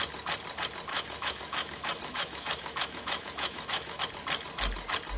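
Kontax low-temperature-differential Stirling engine running, its moving parts giving a faint, rapid, even ticking of about four clicks a second, like a clock running a bit too quickly. Two soft low thumps come near the end.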